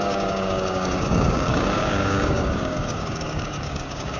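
Supermoto moped's small engine running under the rider as the bike slows: its note falls away, picks up briefly about one and a half seconds in, then settles lower near the end. Some wind on the microphone.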